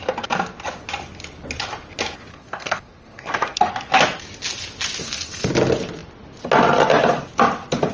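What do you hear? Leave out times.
Groceries handled and set into clear plastic organizer bins: rustling and crinkling of food packaging, with taps and clicks of items put down in plastic containers.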